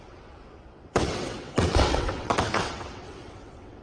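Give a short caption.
Aerial firework shells bursting in volleys of sharp bangs, each trailing off in an echoing tail, with brief quieter gaps between volleys.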